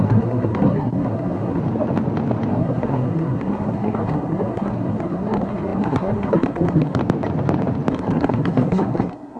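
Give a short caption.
Open safari vehicle driving along a rough dirt track: steady engine and road noise with frequent knocks and rattles from the bumps.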